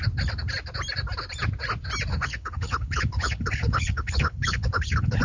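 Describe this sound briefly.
Chukar partridges calling.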